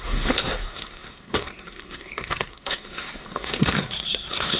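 Scattered cracks and crunches of twigs and wet forest litter underfoot as someone shifts around in boggy mud, with a few faint bird chirps.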